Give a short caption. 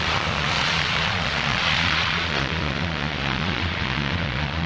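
Boeing 737-500's CFM56-3 turbofan engines in reverse thrust during the landing roll.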